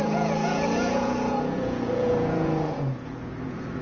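Road and engine noise inside a moving car, with held pitched notes and a wavering, voice-like line over it that stop about three seconds in.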